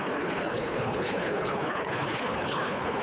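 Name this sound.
basketball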